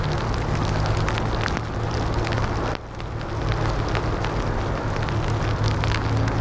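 Bicycle tyres rolling over wet pavement in the rain: a steady hiss of water with a crackle of drops and spray, over a low wind rumble on the microphone. The noise dips briefly about two and a half seconds in.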